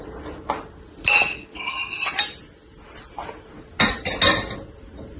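China dishes and a serving utensil clinking: a sharp clink, then a brief ringing tone with another clink, and two more clinks near the end.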